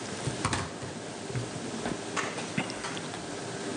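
Steady, fairly loud hiss of room noise with a few scattered faint clicks. The hiss starts abruptly as the audio feed changes.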